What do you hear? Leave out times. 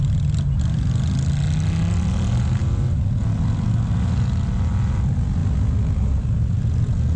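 Steady low rumble of a long stream of motorcycles passing below.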